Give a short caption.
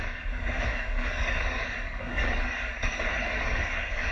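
Dog sled runners scraping and hissing steadily over packed snow, with wind rumbling on the sled-mounted microphone.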